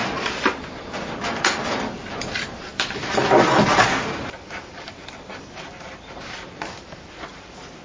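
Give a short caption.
Hand-weaving of a bamboo winnowing basket (ajiro-mi): scattered sharp clicks and light clinks of a metal hand tool, with bamboo strips rustling and clicking as they are worked through the weave.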